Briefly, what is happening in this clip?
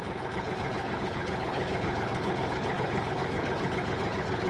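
Steady engine running sound with a fast, even pulse as the DIY toy tractor drives off.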